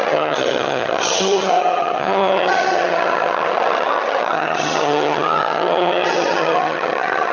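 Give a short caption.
Several voices shouting over one another in an echoing sports hall: corner coaches and spectators calling during a kickboxing bout.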